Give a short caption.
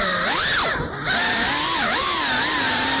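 GEPRC cinewhoop FPV drone's brushless motors whining, the pitch swooping up and down with throttle changes.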